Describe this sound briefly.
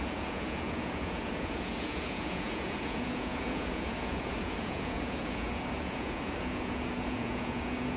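Madrid Metro Serie 2000 electric train running in an underground station.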